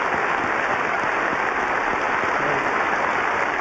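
A large audience applauding steadily in a standing ovation, a dense, even wash of many hands clapping.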